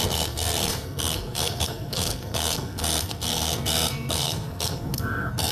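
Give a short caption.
Arc from a homemade AC stick welder built from a microwave oven transformer, buzzing and crackling as the electrode welds steel bolts.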